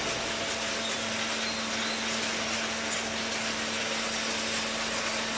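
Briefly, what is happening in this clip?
Hydraulic baler's electric motor and hydraulic pump running with a steady mechanical noise and a steady hum.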